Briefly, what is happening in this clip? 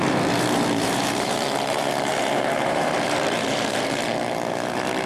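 Several 250 cc racing kart engines at full race speed, their notes rising and falling and overlapping as the karts accelerate and lift off around the dirt track.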